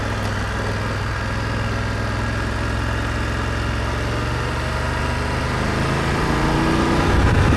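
BMW F750GS parallel-twin engine running at low, steady revs while riding, heard from a camera mounted on the motorcycle. About six seconds in the engine note rises as the bike accelerates, and the sound grows louder and rougher near the end.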